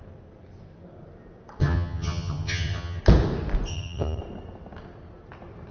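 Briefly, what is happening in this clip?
Table tennis rally: the ball clicks off paddles and table.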